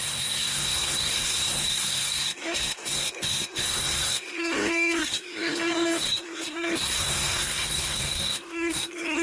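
Makita electric demolition hammer with a wide chisel bit chipping thinset off a concrete slab: loud continuous hammering that starts suddenly just after the start and breaks off briefly several times in the second half, with a shop vacuum nozzle held at the bit.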